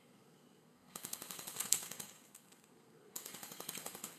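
Airsoft gun firing two full-auto bursts of rapid clicking shots, each about a second long, with a pause of about a second between them.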